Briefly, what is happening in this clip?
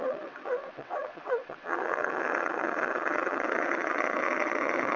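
Underwater sound of a scuba diver breathing through a regulator.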